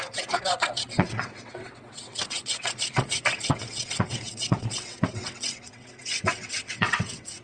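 Wetted knife blade sawing through the rubber of a truck tyre, quick rasping strokes one after another with a few short squeaks of blade on rubber. The blade is kept wet so it slides through the rubber.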